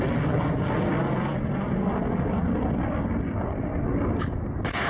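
Missile launch noise: the rocket motor of a climbing missile, a loud steady rushing noise that changes abruptly near the end.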